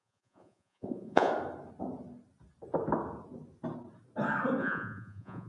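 A series of knocks and thuds as things are handled and put away at a wooden reader's stand: the sharpest about one and a half seconds in, then several more, and a steadier sound of about a second near the end.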